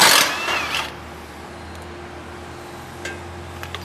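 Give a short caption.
Cordless Ryobi impact wrench with a 17 mm socket, run in short bursts to back out a bolt under the truck's front end.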